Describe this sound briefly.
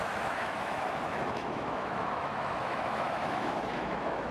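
Motorway traffic of articulated lorries and cars passing: a continuous rush of tyre and diesel engine noise that swells and eases as vehicles go by.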